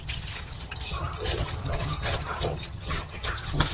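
Aluminium foil crinkling in irregular crackles as the crimped edges of a foil packet are unfolded by hand.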